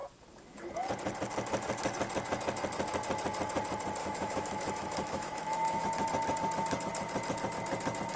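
Domestic sewing machine stitching through a quilt with a ruler foot, starting about half a second in. It sews at a steady speed: an even, rapid stitch beat over a motor whine that picks up slightly about five seconds in.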